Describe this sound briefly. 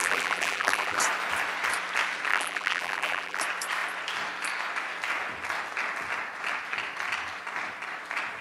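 Audience applauding in an auditorium.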